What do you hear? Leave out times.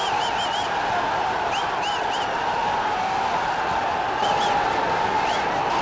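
Steady murmur of a large crowd, many voices blurred together.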